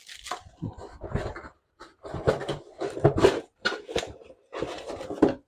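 Plastic packaging bag crinkling and a cardboard box being closed and handled: a run of irregular rustles and scrapes, pausing briefly about one and a half seconds in.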